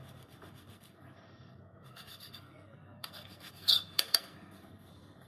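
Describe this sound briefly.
Kitchen knife sawing through the crusts of stacked bread slices, a scratchy rasping in repeated strokes.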